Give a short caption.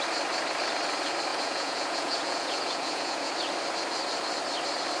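Steady outdoor background: a constant mid hum and a high hiss with faint fine ticking, unchanging throughout; no train is passing.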